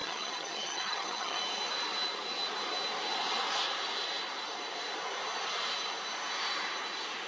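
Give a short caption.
Jet engines of a UPS Boeing 747 freighter taxiing past at low power: a steady rushing hum with a thin, high, even whine over it.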